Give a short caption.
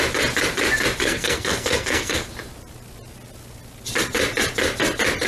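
XGO Lite robot dog's servo-driven legs stepping quickly on a hardwood floor.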